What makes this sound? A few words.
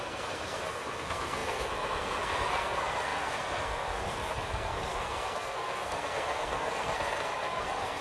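train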